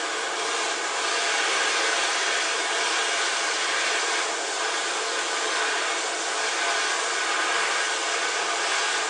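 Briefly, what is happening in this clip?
Propane hand torch burning with a steady hiss as its flame heats a copper pipe fitting for soldering.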